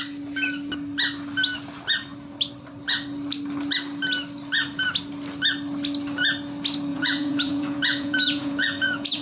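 Toddler's squeaky sandals chirping with each step, a regular series of short squeaks about two to three a second, over a steady low hum.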